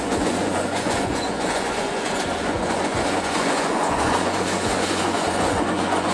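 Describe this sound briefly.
A Pakistan Railways train running at speed, heard from aboard: a loud, steady rumble of wheels on rails with a faint clickety-clack of rail joints.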